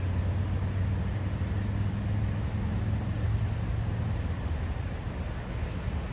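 Steady roar of the Horseshoe Falls and the rushing river rapids: a low rumble under an even rushing hiss, easing slightly about four and a half seconds in.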